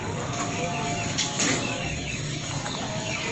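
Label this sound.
rooster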